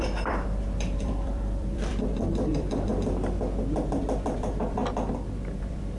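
A metal spoon clinking and scraping against a bowl as cake batter is mixed, in a quick, uneven run of taps from about two seconds in.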